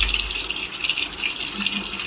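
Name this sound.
water tap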